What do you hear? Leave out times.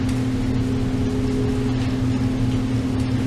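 Steady low machine hum, even and unchanging, with one constant droning tone.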